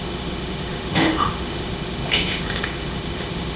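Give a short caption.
Eggs being cracked against the edge of a bowl.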